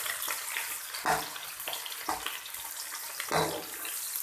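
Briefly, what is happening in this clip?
Sliced onions sizzling in hot oil in a steel karahi, a steady hiss.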